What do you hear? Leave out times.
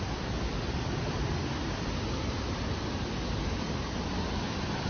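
The Rhine Falls, a river waterfall 150 m wide and 23 m high, heard up close: a loud, steady rush of falling and crashing water with no breaks.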